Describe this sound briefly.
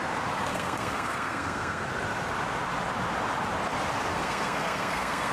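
City street traffic: a steady wash of passing cars at a busy intersection, with a faint wail rising and falling in the distance.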